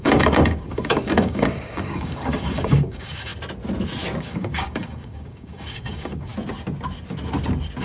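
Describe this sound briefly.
Hands working transmission-cooler hoses and their adapter fitting into place through a tight gap behind a car's front grille: irregular rubbing, clicks and knocks.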